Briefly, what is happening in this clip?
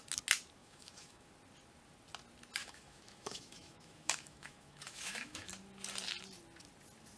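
Sheets and rolled tubes of paper being handled: irregular rustling and crinkling, with scattered sharp clicks and light taps as the tubes are put down on a wooden table.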